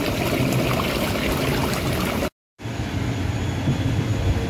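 Small waterfall trickling and splashing into a rock koi pond, a steady watery rush. It cuts off abruptly about two and a half seconds in, and after a brief silence a quieter steady hiss follows.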